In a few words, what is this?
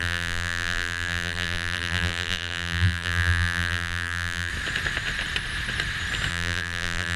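wind noise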